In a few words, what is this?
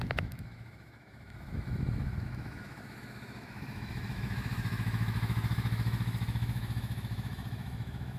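motorcycle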